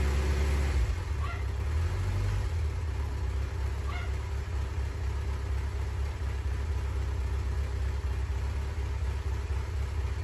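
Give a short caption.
Kawasaki Zephyr 1100's air-cooled inline-four engine idling steadily.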